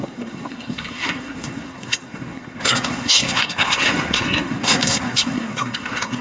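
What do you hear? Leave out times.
Metal flat-pack furniture parts clattering and knocking as a white metal-mesh frame is handled and its rails fitted together.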